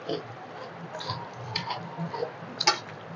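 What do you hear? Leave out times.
Eating by hand: fingers mixing rice and dal on stainless steel plates, and mouths chewing, giving soft, irregular clicks and smacks.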